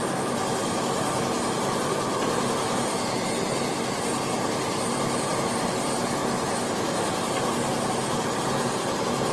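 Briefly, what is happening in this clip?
Aluminum melting furnace's burner firing steadily.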